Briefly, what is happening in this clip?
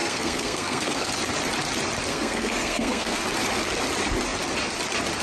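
Small hail mixed with heavy rain pelting a concrete driveway, lawn and swimming pool: a dense, steady patter of hailstones and raindrops.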